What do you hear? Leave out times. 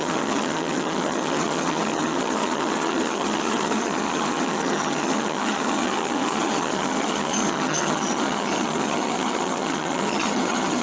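Keio 7000 series electric commuter train with field-chopper control, running at speed between stations: a steady rumble of wheels on rail and traction-motor hum heard from inside the car, with a few brief knocks over rail joints. It is a low-fidelity flip-phone recording, dull and muffled.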